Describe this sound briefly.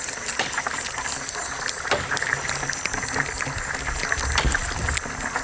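Playback of amplified close-miked ant recordings from rainforest leaf litter: a dense crackle of clicks and scratches over a hiss.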